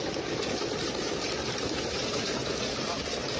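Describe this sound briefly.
A child's electric ride-on toy tractor runs steadily, towing a chain of plastic trailers over a dirt track.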